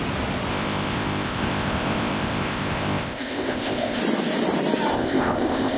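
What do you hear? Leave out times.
Fast mountain stream rushing over rocks in white-water rapids, a loud, steady noise.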